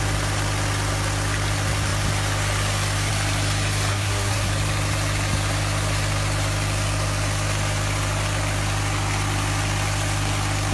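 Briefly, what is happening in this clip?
Well-drilling rig's engine running steadily, with water gushing from a discharge hose and splashing onto the ground as a newly drilled water well is pumped out.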